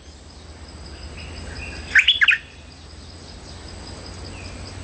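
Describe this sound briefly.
A caged decoy bulbul (Thai 'nok dok taeng', Malay 'merbah lekir') calling as a lure.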